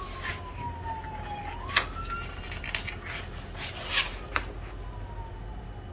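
A faint, distant siren wailing: a single tone sliding slowly down, then back up, then fading. Light taps and rustles of magazine pages being handled come and go.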